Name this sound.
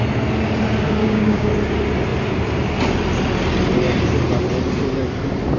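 motorbike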